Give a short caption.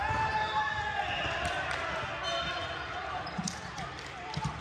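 Volleyball gym ambience in a large echoing hall: players' voices calling across the courts, with scattered thuds of volleyballs hitting the hardwood floor and hands.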